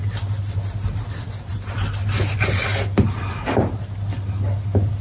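Kitchen knife sawing through raw beef tongue on a cutting board: faint repeated rubbing strokes, then a few light knocks of the blade on the board, the sharpest about halfway through.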